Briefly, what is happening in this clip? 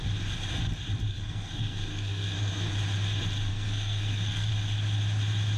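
Steady drone of a vehicle driving at highway speed.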